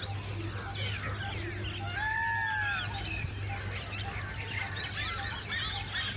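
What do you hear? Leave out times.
Outdoor ambience of many birds chirping.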